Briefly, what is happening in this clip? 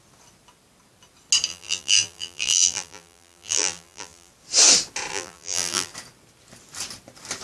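Light clicks and clatter from handling a metal drive caddy tray with a 2.5-inch SSD fitted in it, small tools set down.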